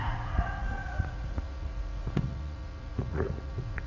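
Steady low electrical hum from a church sound system between speakers, with one sharp click a little past the middle and a few faint ticks.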